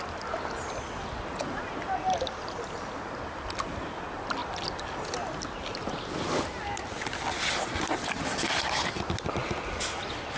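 Creek water lapping and splashing around a paddled kayak, with short splashes and knocks that come thicker and louder in the last few seconds.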